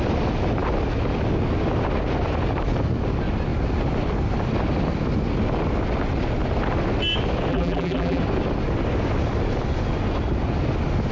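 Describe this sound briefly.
Steady low rumble of a moving vehicle, with wind buffeting the microphone.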